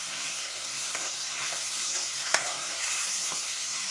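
Onion, garlic and tomato frying in hot oil in a kadai, sizzling steadily while a metal spoon stirs and scrapes through them. A few clicks of the spoon against the pan, the sharpest a little under two and a half seconds in.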